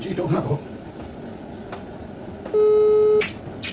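A phone's call tone: one steady beep of a bit under a second, about three seconds in, the ringing signal of an outgoing call waiting to be answered.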